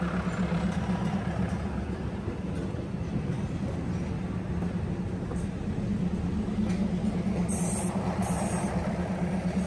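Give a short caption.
State Railway of Thailand diesel railcar passing slowly at close range as it pulls into the station.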